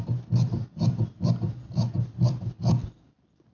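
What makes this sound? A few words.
scissors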